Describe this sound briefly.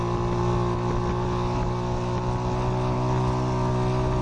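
Motorcycle engine running steadily as the bike is ridden.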